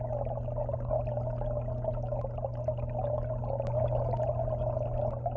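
Aquarium waterfall pump and flowing water heard from inside the tank: a steady low hum under a continuous rushing, crackling water noise.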